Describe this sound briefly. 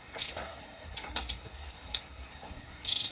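Half-inch drive flex-head ratchet on an extension clicking in short irregular runs, with single clicks between, as 15 mm brake bolts are worked loose.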